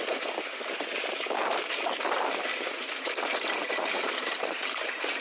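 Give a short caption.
2015 Intense Tracer T275c full-suspension mountain bike descending rocky, gravelly singletrack: tyres crunching over loose dirt and stones, with a dense clatter of chain and parts rattling.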